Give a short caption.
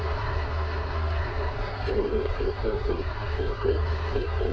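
Morse code ident of the Bournemouth NDB 'BIA' heard through the ADF receiver: a steady mid-pitched tone keyed in dashes and dots.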